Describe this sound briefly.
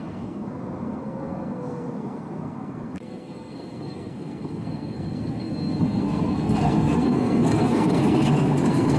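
Articulated low-floor tram passing close by, its wheels running on the street rails.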